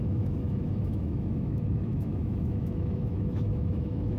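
Airbus A320 cabin noise on approach, heard from a window seat over the wing: the steady low roar of the engines and rushing air, with a steady mid-pitched hum.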